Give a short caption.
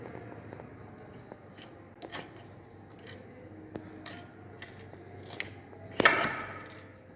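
Steel twist gimlet turned by hand in a hole it is boring in wood, a soft scraping of the flutes cutting.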